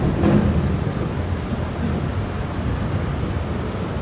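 Steady low background rumble with a brief louder noise about half a second in.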